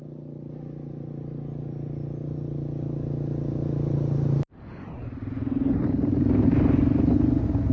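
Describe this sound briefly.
Kawasaki KLR650 single-cylinder motorcycle approaching.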